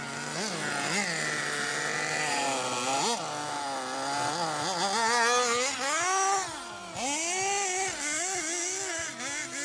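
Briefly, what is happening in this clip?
Radio-controlled off-road buggy driving on asphalt, its motor revving up and down again and again as it speeds past and turns.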